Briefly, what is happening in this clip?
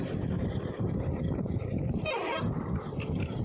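Wind rushing over the microphone of a phone riding on a moving bicycle, mixed with the noise of highway traffic, including trucks.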